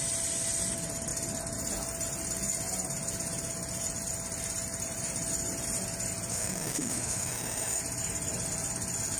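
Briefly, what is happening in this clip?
Richpeace 2200×1250 mm automatic furniture sewing machine running, its sewing head stitching steadily across a large framed panel.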